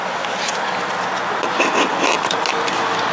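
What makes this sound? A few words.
knocks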